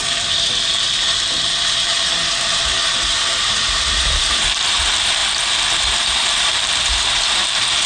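Pork-and-chicken mince cutlets sizzling in hot sunflower oil in a frying pan, with small crackles. The sizzle grows suddenly louder about halfway through.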